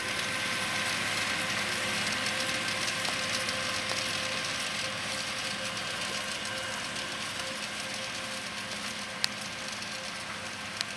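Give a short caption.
Car cabin rumble from driving behind a tractor and loader wagon.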